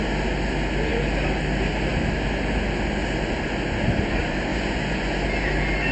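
Steady low rumble of a steam-hauled train approaching from a distance, with a faint thin high tone coming in about two-thirds of the way through.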